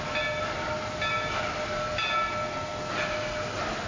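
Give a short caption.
Walt Disney World Railroad #3 "Roger Broggie", a 4-6-0 steam locomotive, arriving at a station.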